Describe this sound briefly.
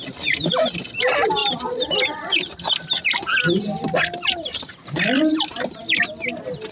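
Young dakhni teetar (grey francolin) chicks calling almost without a break: a busy stream of short high chirps mixed with lower clucking notes.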